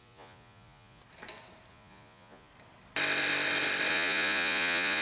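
Impact wrench hammering steadily on the rear axle nut through a socket and extension, starting a little past halfway, running loud for about two seconds and cutting off suddenly. Before it, only faint handling sounds.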